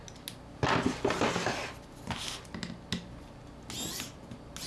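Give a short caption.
Small clicks.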